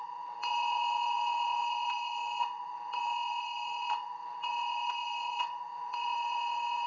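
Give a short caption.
iPhone XS sounding the UK emergency alert tone for the national test alert.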